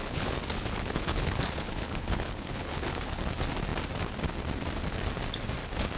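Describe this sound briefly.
Chewing of mooncake and salted egg yolk close to the microphone, a steady run of wet mouth clicks and small crackles.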